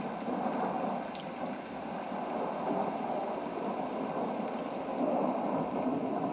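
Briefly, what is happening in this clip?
Steady rain, a storm ambience with no single loud event standing out.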